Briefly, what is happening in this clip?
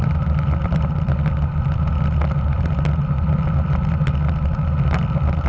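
Wind noise and road vibration picked up by a handlebar-mounted camera on a road bike rolling over asphalt: a steady, loud low rumble, with scattered faint clicks from bumps and cracks in the road surface.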